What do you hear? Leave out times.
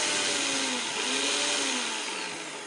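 Preethi Diamond mixer grinder's motor spinning an empty steel jar's blade at speed, a test run after the jar's bearing was replaced.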